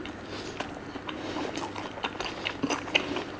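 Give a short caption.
A person chewing fried food close to the microphone: many small, irregular crunching clicks.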